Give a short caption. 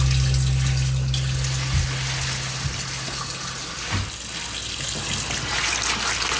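Kitchen tap running into a stainless steel sink while bok choy leaves are rinsed and swished by hand in a wooden bowl of water, with small splashes and drips.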